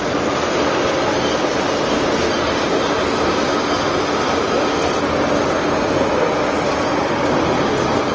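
Radio-controlled model heavy trucks driving: a steady mechanical rumble with a grinding whine and a faint continuous drone.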